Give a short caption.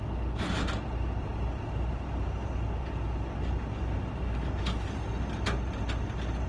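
Heavy truck's diesel engine running steadily at low revs as the prime mover slowly reverses the semi-trailer toward the dolly, with a scatter of sharp metallic clunks and knocks.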